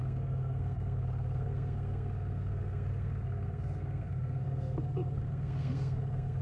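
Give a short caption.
A boat's outboard motor running steadily, an even drone that holds at one pitch throughout.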